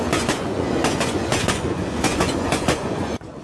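Train wheels clicking over rail joints in a steady clickety-clack, the clicks coming in pairs and small groups over a running rumble. The sound cuts out briefly near the end.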